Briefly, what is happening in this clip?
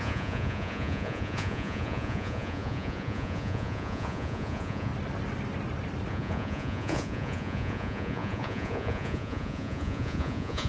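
Batter-coated chicken deep-frying in hot oil, a steady crackling hiss. Sharp metal clanks of kitchen utensils cut through it.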